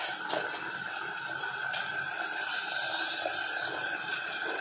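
Water boiling in a small steel saucepan on a gas stove, under a steady high hum, with a few light knocks in the first second.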